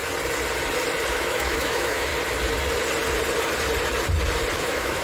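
Steady hiss and hum of kitchen background noise, with one dull thump about four seconds in.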